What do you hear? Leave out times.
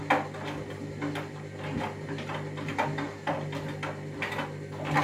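Front-loading washing machine turning its drum in the wash: a steady motor hum with irregular knocks and clicks from the backpacks tumbling in the drum.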